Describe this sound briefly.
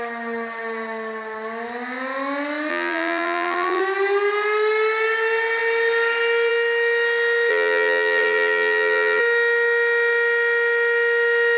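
Volunteer fire station's alarm siren sounding the call-out for the firefighters. Its tone dips slightly.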